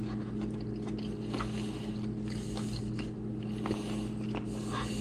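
A person chewing a piece of grilled octopus close to the microphone: soft wet chewing and small clicks on rubbery meat that he then calls really chewy. A steady electrical hum runs underneath.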